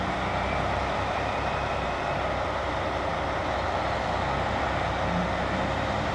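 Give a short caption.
Caterpillar 773D rigid dump trucks' diesel engines running, a heavy, steady din.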